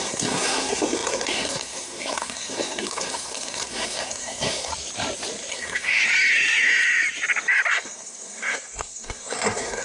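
Cheetahs feeding on a carcass: a jumble of snarls, grunts and the wet tearing of meat, with a louder high-pitched call lasting about a second roughly five and a half seconds in.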